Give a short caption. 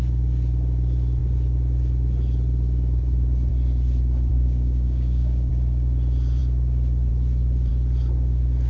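Domestic cat purring steadily as it is stroked, a continuous low hum close to the microphone.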